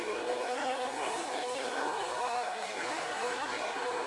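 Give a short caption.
Nathan Airchime K5LA five-chime horn on an Amtrak GE P42DC diesel locomotive, sounding a chord in three blasts.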